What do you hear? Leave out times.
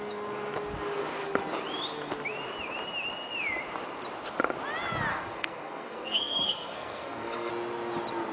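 Birds calling: short whistled chirps that glide up and down.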